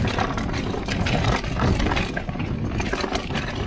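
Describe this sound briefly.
Mountain bike riding fast down a loose dirt trail: tyres rumbling and crunching over the dirt, and the bike rattling with frequent sharp clacks over bumps.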